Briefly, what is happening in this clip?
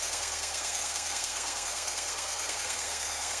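Air-cooled 2110cc VW flat-four running steadily at idle on an engine stand, fed by twin carburettors that are being adjusted during its first start-up. The engine speed holds even throughout, with no revving.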